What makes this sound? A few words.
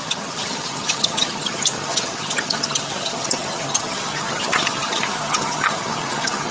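ice cubes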